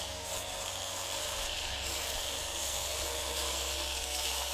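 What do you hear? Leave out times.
Steady whirring of a small electric motor, even and unbroken.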